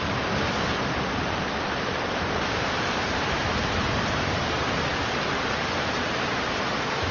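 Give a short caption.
Heavy rain pouring down steadily in a severe thunderstorm.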